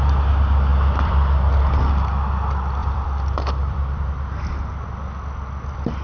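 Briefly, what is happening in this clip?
A low steady rumble that slowly fades away. Over it come a few sharp clicks as small items, a plastic pill bottle and a fly reel, are picked up and set down on a wooden tabletop.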